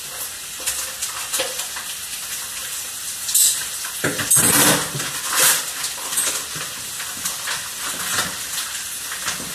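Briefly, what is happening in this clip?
Beef searing in hot oil, a faint steady sizzle.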